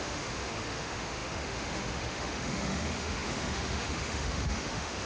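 Steady rushing of heavy thunderstorm rain pouring down, with gusting wind rumbling low on the microphone. There is a brief thump about two-thirds of the way through.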